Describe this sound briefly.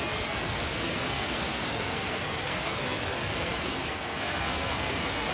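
Waterfall: a steady, dense rush of falling water.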